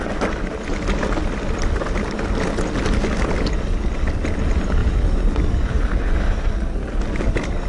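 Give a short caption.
Wind buffeting the microphone over the rolling noise of an e-mountain bike's tyres on a rough trail, with frequent small clicks and knocks from the bike rattling over stones.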